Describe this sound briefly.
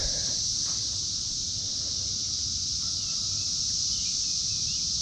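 Chorus of periodical cicadas (Brood X): a steady, high-pitched drone that holds unchanged throughout.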